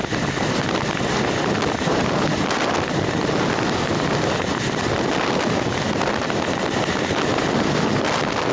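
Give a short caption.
Steady rush of wind across the microphone of a camera moving along a road, an even noise with no distinct events.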